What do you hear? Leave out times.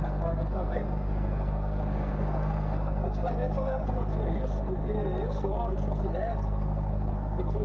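Steady drone of a truck's engine heard inside the cab while cruising, with a man's voice talking over it.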